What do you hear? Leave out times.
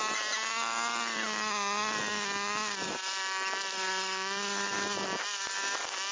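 Backpack brush cutter's small petrol engine running at high speed, its pitch wavering up and down as the wheeled cutting head works through grass.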